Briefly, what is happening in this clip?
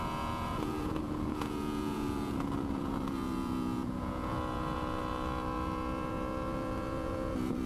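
A 2019 Yamaha R3's 321 cc parallel-twin engine riding under way. Its pitch climbs.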